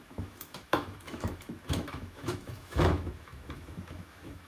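Fuel pump unit being worked out through the opening of the fuel tank: a few knocks and scrapes of the unit against the tank, the loudest knock about two and a half seconds in.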